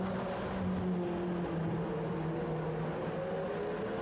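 Pagani Zonda's V12 engine running in a road tunnel. There is a gear change right at the start, then the revs ease down over the next few seconds and climb again near the end as it accelerates.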